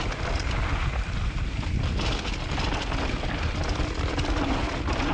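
Mountain bike ridden fast down a dry, dusty dirt trail: a steady rush of wind on the bike-mounted camera's microphone and tyre noise on the dirt, with the bike clattering over bumps.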